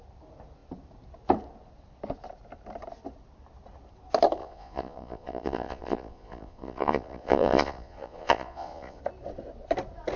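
Irregular plastic knocks, clatter and scraping as the Mazda CX-5's air filter housing cover and intake duct are handled and set in place, with a few sharper knocks, the loudest about halfway through.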